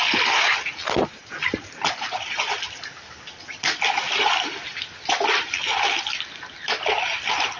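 Live fish thrown one after another from a plastic crate into a pond, splashing as they land, with a few sharp knocks, the loudest about a second in. The fish are being stocked into the pond.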